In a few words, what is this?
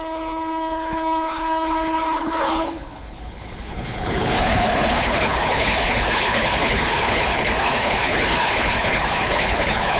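train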